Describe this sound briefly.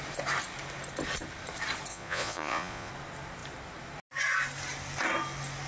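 Chapati cooking on a hot, oiled tawa griddle: a faint sizzle with a metal spatula scraping and pressing the flatbread against the pan again and again, over a steady low hum.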